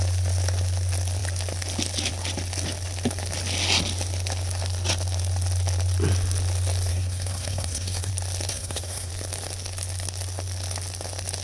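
Stir-fried vegetables sizzling in an aluminium tray over a charcoal shichirin, with scattered crackles and clicks and a louder brief noise about three and a half seconds in.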